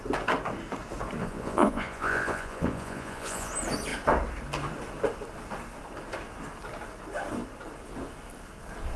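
Press-room bustle: scattered knocks and clicks of phones and recorders being set down on a table, with shuffling and faint brief voices. A short high wavering squeak about three and a half seconds in.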